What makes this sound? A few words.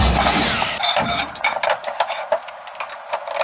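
power drill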